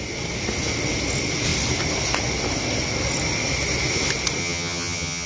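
Night insects trilling steadily at a high pitch over a constant rushing hiss, with a few faint clicks.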